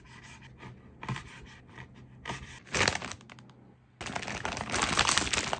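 A knife knocks once on a wooden cutting board as it cuts through pancetta. Then a plastic frozen-pizza bag crinkles and is torn open, with a loud tearing rush of about a second and a half near the end.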